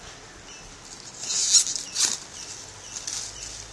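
Cardboard box and plastic packaging rustling and scraping as a graphics card box is opened by hand, in two louder bursts a little after one and a half and two seconds in and a softer one past three seconds.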